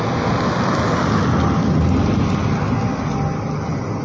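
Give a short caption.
Road traffic noise.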